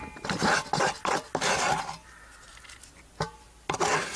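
A spoon scraping chili paste into a stainless steel bowl of raw beech mushrooms. Two metal clinks, each with a brief ring, come at the start and about three and a half seconds in, between rustling scrapes.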